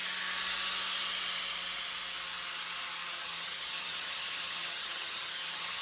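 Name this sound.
angle grinder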